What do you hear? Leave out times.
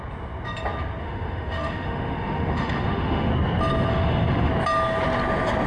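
Steam locomotive running tender-first close past.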